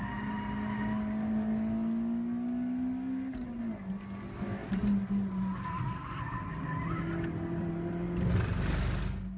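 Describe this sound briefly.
Acura RSX-S's 2.0-litre four-cylinder engine heard from inside the cabin during a hard track run, held at high revs with the note rising and falling.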